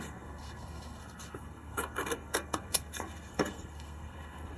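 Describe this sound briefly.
Scissors cutting a long strip from a sheet of felt: a series of short snips and clicks as the blades close, coming in irregular bunches.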